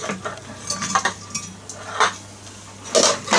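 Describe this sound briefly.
Irregular metallic clinks and taps from a long metal rod knocking against a Davies Charlton toy hot air engine.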